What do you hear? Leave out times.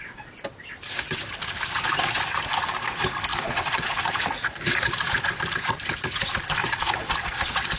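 A plastic spatula stirring and scraping a stainless steel pot of chocolate pudding mixture heating on low, with irregular clicks and a soft liquid hiss. It is kept moving so the pudding doesn't scorch on the bottom while it thickens.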